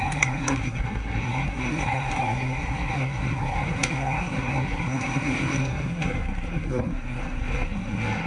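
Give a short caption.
Renault Clio 2 Super 1600 rallycross car's naturally aspirated 1.6-litre four-cylinder engine at racing revs, heard from inside the cabin. Its pitch repeatedly climbs and drops as it accelerates, shifts gear and lifts.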